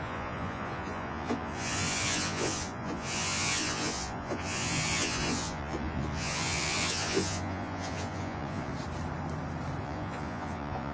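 Cordless drill run in four short bursts of about a second each, driving fasteners at the base of a fence post in its ground-anchor socket. A steady low rumble runs underneath and carries on after the drilling stops.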